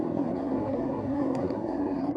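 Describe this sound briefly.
ATV engine running under way.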